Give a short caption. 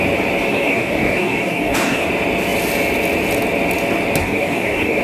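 Steady mechanical drone with a high whine running under everything.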